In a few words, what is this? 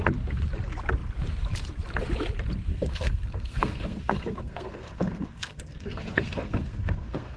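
water lapping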